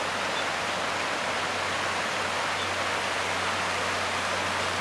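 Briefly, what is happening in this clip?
Mountain creek running over rocks and small cascades.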